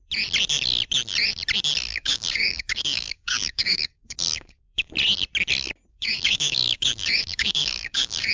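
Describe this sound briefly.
Edible-nest swiftlets twittering in a dense, fast chatter of high chirps, broken by many short gaps. This is a swiftlet lure call (suara panggil walet), the recording played at nesting houses to draw swiftlets in.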